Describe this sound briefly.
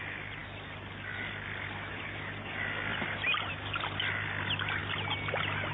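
Pied avocets calling.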